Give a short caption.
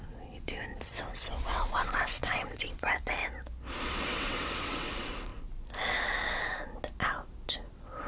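Close-up whispering in short phrases with pauses between them, mixed with sharp little clicks and taps from gloved hands handling a stethoscope.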